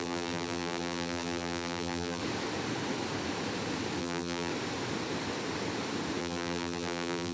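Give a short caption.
Water pouring steadily over the small stepped travertine cascades of Havasu Creek, a continuous even rush at close range.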